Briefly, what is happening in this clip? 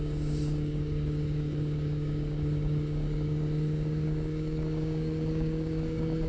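Motorcycle engine running at a steady cruising speed with an unchanging pitch, heard through a helmet-mounted camera's microphone along with steady wind rush.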